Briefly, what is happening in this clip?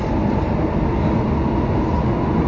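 Copenhagen Metro driverless train (AnsaldoBreda) running through a tunnel, heard from inside the car.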